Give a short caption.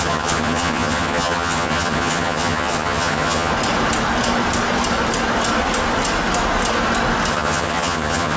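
Mechanical laboratory stopclock running.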